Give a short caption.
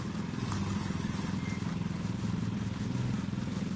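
Small petrol engine of a walk-behind power trowel running steadily while its rotating blades finish fresh concrete.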